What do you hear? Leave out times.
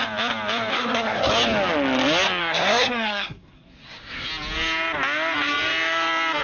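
Snowmobile engines revving hard, the pitch climbing and falling with the throttle as a sled runs at a jump ramp.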